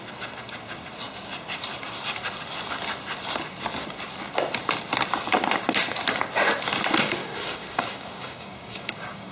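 A small dog rummaging with its nose in a fabric shopping bag, making faint rustling and the crinkling of a plastic treat packet. The noises come as a run of short rustles and clicks from about one and a half seconds in, busiest around the middle.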